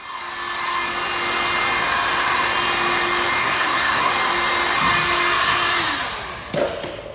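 A small handheld electric blower motor starts up, runs with a steady hum and rushing air for about six seconds, then winds down. A short sharp knock comes about six and a half seconds in.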